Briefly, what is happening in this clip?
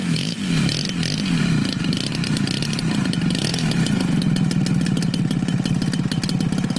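Desert Aircraft DA150 twin-cylinder two-stroke gasoline engine of a large-scale Gee Bee R2 model plane running steadily.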